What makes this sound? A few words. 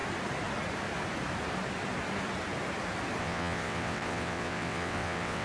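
rain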